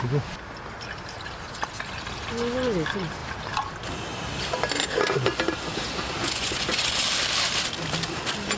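Water being poured and a small metal pot with its lid handled on a camp gas stove, with a few light clinks near the start, then a steady hiss that grows louder for a couple of seconds before dying down near the end.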